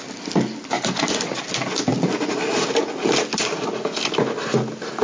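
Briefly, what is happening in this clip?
Clear plastic wrapping crinkling and rustling as it is handled and lifted out of a cardboard box, with scattered light taps and scrapes against the box.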